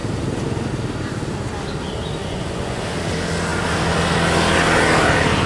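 Small engine running steadily at an even pitch. A rushing noise builds from about three seconds in and is loudest near the end.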